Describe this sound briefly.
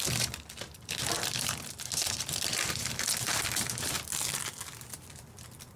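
Foil wrapper of a Panini Mosaic basketball hobby pack crinkling and tearing as it is peeled open by hand, in uneven crackles.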